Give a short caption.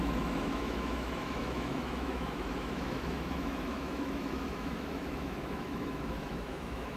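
A train of coupled RegioShuttle diesel railcars running as it draws away along the track. The steady sound of engines and wheels holds.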